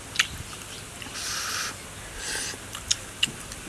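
A person eating soup from a spoon: scattered small clicks of the spoon and mouth, with two short slurps near the middle.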